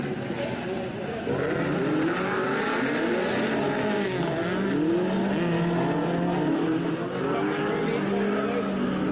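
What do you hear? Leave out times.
Several bilcross cars' engines running at high revs, their pitch rising and falling as they accelerate and lift through corners.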